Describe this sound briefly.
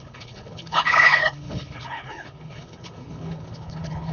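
Chickens calling in a farmyard: four short calls.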